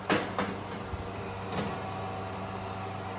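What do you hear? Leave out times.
A metal baking tin is slid onto a wire oven rack, clinking a few times.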